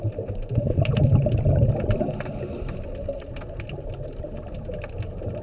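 Underwater sound picked up through a dive camera's housing: a scuba diver's breathing, with a rumble of exhaled bubbles swelling about half a second in and a short regulator hiss about one and a half seconds in, over continual scattered crackling clicks.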